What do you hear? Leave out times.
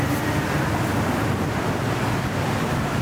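Steady road traffic noise: a continuous low rumble of cars, buses and motorbikes passing on a busy city street.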